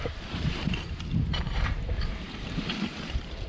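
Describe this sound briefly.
Wind buffeting the microphone as a heavy, uneven rumble, with irregular scrapes and knocks from charcoal being raked out of an earth kiln.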